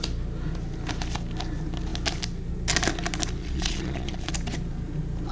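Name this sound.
plastic sleeve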